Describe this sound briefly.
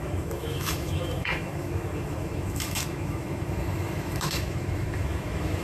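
Garlic cloves being crushed under the flat of a kitchen knife pressed down by hand on a wooden chopping board: a handful of scattered sharp clicks and taps over a steady low background hum.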